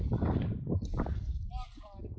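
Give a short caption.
Footsteps and legs pushing through dry sagebrush: an irregular run of crunching and rustling noises.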